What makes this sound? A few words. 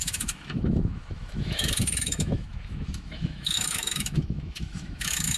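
ratchet wrench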